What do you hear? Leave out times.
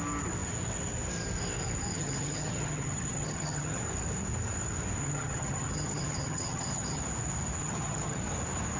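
Dusk insect chorus of crickets: a steady high-pitched trill.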